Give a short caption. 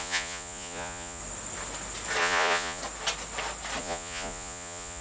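A cricket trilling steadily at a high pitch.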